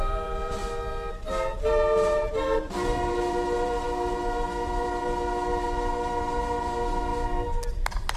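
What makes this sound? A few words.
concert band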